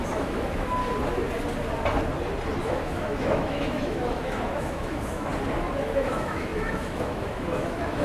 Taking the 'outside' escalator which ascends the 6 floors of the Centre Pompidou, Paris.
Paris, France, 24 July